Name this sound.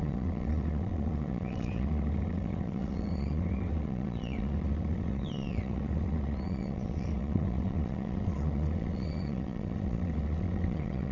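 boat engine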